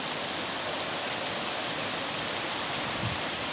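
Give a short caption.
Shallow, fast river rushing through rapids over rocks and boulders: a steady hiss of white water.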